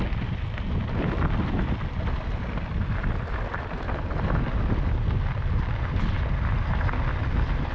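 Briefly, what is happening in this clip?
Bicycle tyres rolling over a gravel road, heard as a steady crunching rumble with scattered knocks, under heavy wind buffeting on the microphone.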